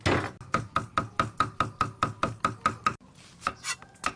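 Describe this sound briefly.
Cleaver chopping on a thick round wooden chopping block, cutting shallots and red chillies.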